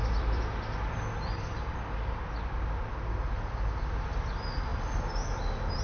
all the mornings of the ... - apr 30 2013 tue